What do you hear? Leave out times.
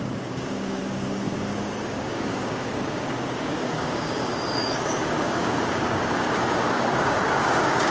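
Road traffic: cars driving over the railroad crossing one after another over a steady engine hum.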